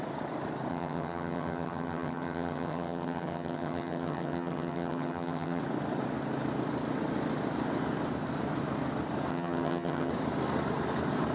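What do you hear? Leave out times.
A pair of English Electric Class 20 diesel locomotives working a freight train, their English Electric 8SVT engines running steadily and growing gradually louder as the train approaches.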